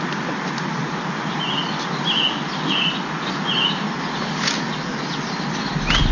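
A bird calls a short note over and over, about one or two a second, against a steady outdoor background hiss. There is a single sharp click about four and a half seconds in, and a low rumble comes in during the last second.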